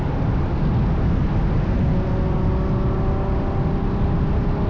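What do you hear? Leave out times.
Ferrari GTC4Lusso's V12 through a Capristo aftermarket exhaust under way at road speed.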